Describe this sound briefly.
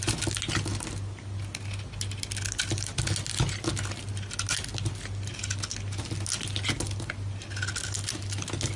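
Knife blade shaving and carving a bar of soap: irregular scraping strokes with crisp crackling as shavings and chunks break off the bar, over a faint steady low hum.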